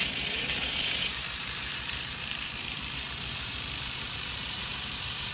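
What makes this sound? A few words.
boat motor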